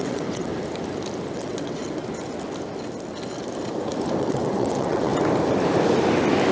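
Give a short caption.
North Sea surf breaking and washing up the beach.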